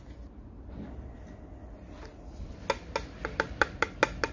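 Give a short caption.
A wide steel putty knife scrapes and mixes body filler on a steel plate in quick, repeated strokes.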